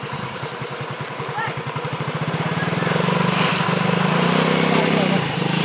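A motorcycle engine running, its low, even pulsing growing louder over the first three seconds and then holding steady.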